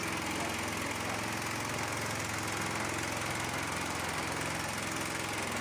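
Small boat engine running steadily, pushing a passenger raft built from drums along the river.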